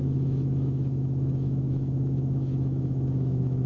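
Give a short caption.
Ford F-150's 4.6-litre V8 with an Airaid cold-air intake droning steadily at cruise, heard from inside the cab.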